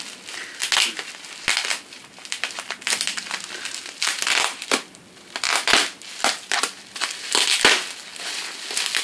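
Hands crinkling and crushing white gift wrapping around a small present, in irregular crackly bursts.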